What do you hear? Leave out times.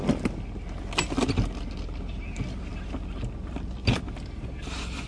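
Car idling, heard from inside the cabin as a steady low hum, with a few sharp clicks and rattles from a purse being handled.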